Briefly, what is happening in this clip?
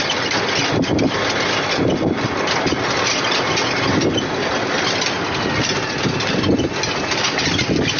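Open-sided electric shuttle cart driving along a paved path: a steady rush of wind and road noise, with scattered knocks and rattles from the cart body.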